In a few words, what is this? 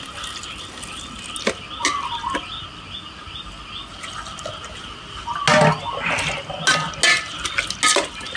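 pouring liquid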